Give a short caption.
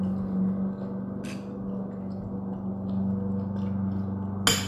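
Metal fork and knife clinking against a plate a few times while eating.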